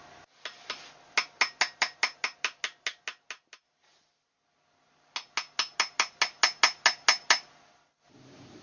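Two quick runs of sharp, ringing taps, about a dozen in each, coming faster and faster; the first run fades away, the second grows louder.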